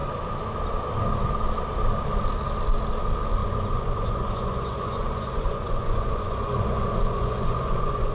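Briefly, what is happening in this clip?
Kubota M6040SU tractor's four-cylinder diesel engine running steadily under load while driving a rear rotavator (rotary tiller) through wet paddy mud, with a steady high whine over the engine drone.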